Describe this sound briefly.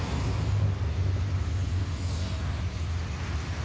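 Road traffic: cars and trucks passing close by one after another, each swelling and fading, over a steady low rumble.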